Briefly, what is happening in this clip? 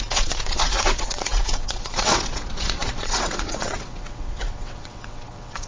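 Foil wrapper of a Panini Select baseball card pack being torn open and crinkled by hand, a run of dry rips and crackles.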